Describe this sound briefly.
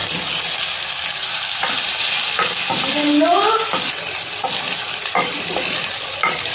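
Chopped onions and ginger sizzling steadily as they fry in a clay pot, stirred with a wooden spatula that knocks and scrapes against the pot again and again.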